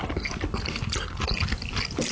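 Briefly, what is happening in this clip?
A person chewing and biting food.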